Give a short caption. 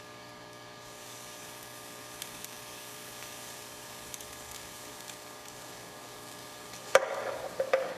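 Liquid nitrogen poured out of a cup, hissing as it boils off, over a steady electrical hum.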